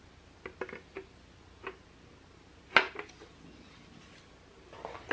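Scattered light knocks and clicks of a rifle barrel and its wooden stock being handled as the barrel is set back into the stock, the sharpest knock a little under three seconds in.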